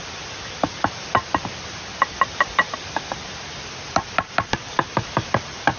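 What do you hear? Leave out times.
A hatchet knocking on split green wooden poles of a bench top, a series of sharp wooden knocks in quick groups of three to six, driving the poles tight against one another.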